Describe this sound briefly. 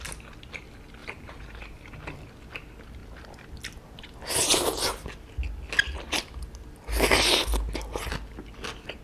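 Close-miked eating of cold udon.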